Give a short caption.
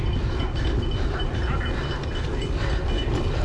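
Wind buffeting the microphone in a steady low rumble, over the rattle and clicks of a cyclocross bike riding a dry, bumpy course.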